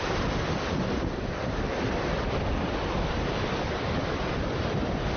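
Wind buffeting the microphone, a steady rough rumble, over the wash of the sea.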